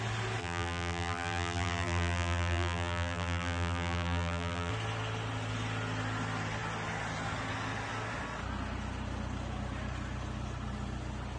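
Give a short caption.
Kubota DC-70G crawler combine harvester's diesel engine running steadily.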